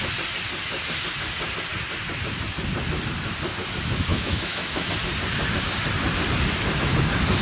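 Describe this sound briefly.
A pair of LBSCR A1X Terrier 0-6-0 tank engines, No. 72 Fenchurch leading, hauling a train of coaches past.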